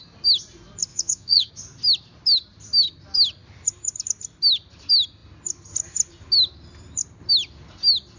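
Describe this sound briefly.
Van Hasselt's sunbird (purple-throated sunbird) calling.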